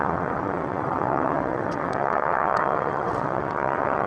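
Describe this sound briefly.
Jet airliner engines: a steady rushing roar that swells and eases in slow waves.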